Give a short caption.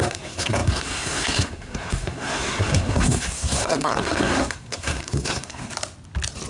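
Speaker packaging being unwrapped: irregular tearing and crinkling of wrapping material, in uneven bursts with short pauses.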